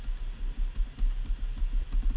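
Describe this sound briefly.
Stylus tapping and clicking on a tablet as tick marks and numbers are drawn, over a low, uneven rumble of the pen and desk knocking against the microphone.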